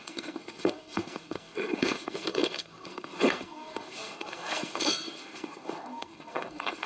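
Fingers handling a small cardboard candy box: irregular scrapes, taps and crinkles of the cardboard, with a few sharper snaps about a half, one and a half, three and a half and four and a half seconds in.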